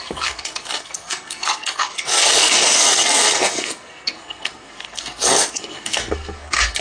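Wooden chopsticks clicking against a ceramic bowl, then a long slurp of ramen noodles and broth from the lifted bowl about two and a half seconds in, lasting over a second. More clicks and a dull low thump follow near the end.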